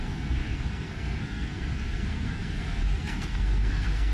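Outdoor ambience: a steady low rumble that grows a little louder near the end, with faint voices in the background.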